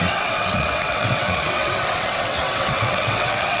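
A basketball being dribbled on a hardwood court, a few bounces a second, over steady arena crowd noise.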